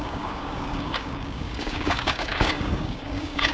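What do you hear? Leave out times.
Mountain bike rolling down a dirt trail: tyre and wind noise with many sharp knocks and rattles over bumps, and a steady low hum underneath.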